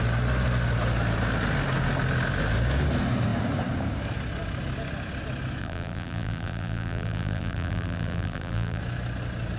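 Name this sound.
4x4 engine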